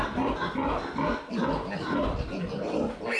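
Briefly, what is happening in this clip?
Piglets squealing in repeated shrill cries, one of them held upside down by a hind leg.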